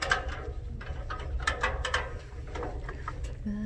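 A damp microfiber cloth rubbing against the plastic and metal of a beam scale in short wiping strokes, in two main bursts about a quarter second in and around two seconds in, over a steady low hum.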